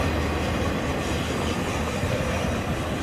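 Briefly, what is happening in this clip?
Tail end of a freight train rolling away along the track, its wheel rumble fading slowly.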